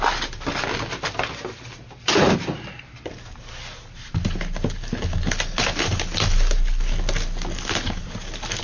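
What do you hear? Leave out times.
Sealed trading-card hobby boxes being unwrapped and handled: plastic wrap tearing and crinkling, cardboard boxes rubbing and sliding, with a few sharp knocks as boxes are set down on the table.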